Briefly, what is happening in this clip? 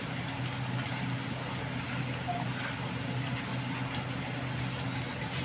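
A steady low mechanical hum throughout, with a few faint wet squelches and clicks from hands kneading raw chicken pieces in marinade in a steel tray.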